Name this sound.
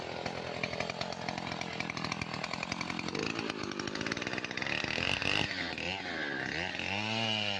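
chainsaw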